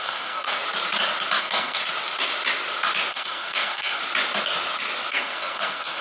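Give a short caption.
Typing on a laptop keyboard.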